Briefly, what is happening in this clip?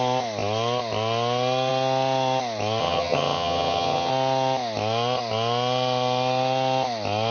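Chainsaw running at high revs while cutting through large timber.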